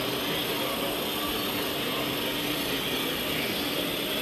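Hydraulic pump of a radio-controlled Liebherr 960 excavator model whining steadily while the boom and bucket work, over the steady background noise of a large hall.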